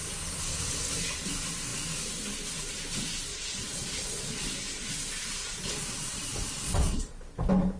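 Kitchen faucet running in a steady hiss while hands are washed under it, shut off about six and a half seconds in. Two short knocks follow near the end.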